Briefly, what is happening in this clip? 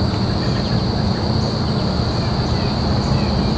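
Dawn outdoor ambience: a steady high-pitched insect drone with a low rumble underneath.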